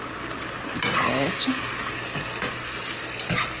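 Spoon stirring and scraping chunks of cod, peppers and onions with tomato paste in a sizzling frying pan. A sharp clink of the spoon against the pan comes about a second in, with several lighter knocks later.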